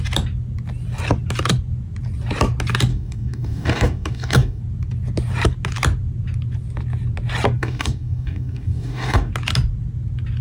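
Tarot cards being flipped through one at a time, each card slid off the deck and laid on the pile with a short, sharp papery click. The clicks come irregularly, about one a second, sometimes two close together, over a faint steady low hum.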